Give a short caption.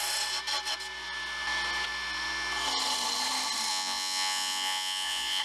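Wood lathe running with a carbide turning tool cutting a long aromatic cedar spindle: a scraping cut over a steady motor hum, broken by several short pauses.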